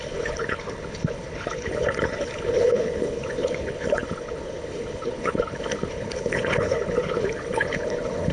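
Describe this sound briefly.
Underwater sound as heard by a camera held under the sea: a muffled, steady wash of water with frequent small clicks and knocks.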